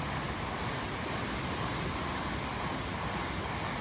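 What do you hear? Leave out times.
Tokaido Shinkansen train passing through a station at speed.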